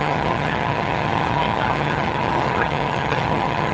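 Fire apparatus engines running steadily, with indistinct voices over the noise.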